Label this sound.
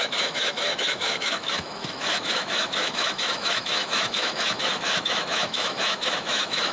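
hand saw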